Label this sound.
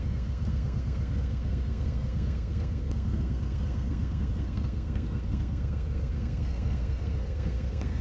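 motorcycle engine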